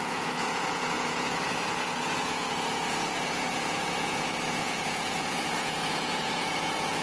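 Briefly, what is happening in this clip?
Diesel engine of a Plasser 09-32 CSM track tamping machine (sleeper packing machine) running steadily.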